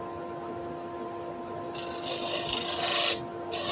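Spinning sanding disc with its motor humming steadily. About two seconds in, a wooden workpiece is pressed against the disc: a rasping sanding hiss for about a second, then a shorter second pass near the end.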